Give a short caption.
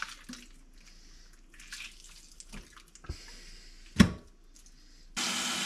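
A few clicks and knocks from hands handling a squid in a stainless steel kitchen sink.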